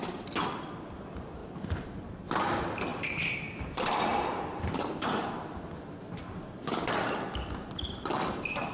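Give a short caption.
A squash rally.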